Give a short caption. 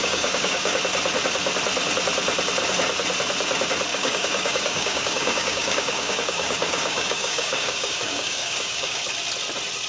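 Metal lathe running steadily with a small tool bit taking a light cut inside a bore, cutting a shallow relief groove about 25 to 30 thousandths deep.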